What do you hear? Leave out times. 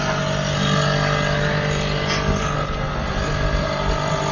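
Steady engine hum.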